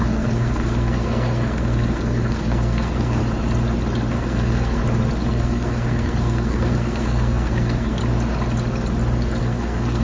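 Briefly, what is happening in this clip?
Reef aquarium running.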